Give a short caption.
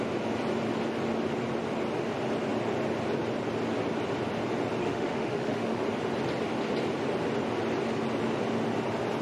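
Inside an R160A subway car running through a tunnel: a steady rumble of wheels on rail, with a steady low hum under it.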